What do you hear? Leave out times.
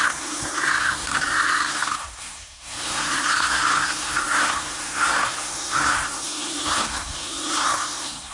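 Homemade cable-tie weed whacker, a brushed motor on two cells at 8 volts spinning zip-tie blades, running with a steady whine that sags in pitch again and again as the ties bite into grass, with bursts of rasping from the ties hitting the grass.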